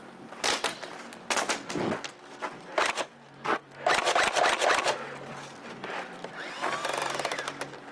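Airsoft guns firing in short rattling bursts of rapid shots, with the longest and loudest burst lasting about a second in the middle.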